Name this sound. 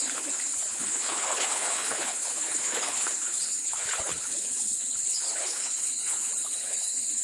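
water splashing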